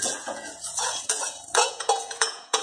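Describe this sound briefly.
A steel spoon stirs and scrapes dry-roasting coriander seeds in a small steel kadai.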